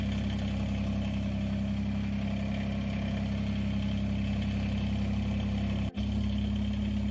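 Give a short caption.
Kubota BX23S compact tractor's small three-cylinder diesel idling steadily.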